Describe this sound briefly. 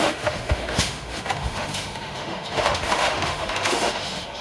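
A plastic toy dump truck being handled and pushed over dry dirt.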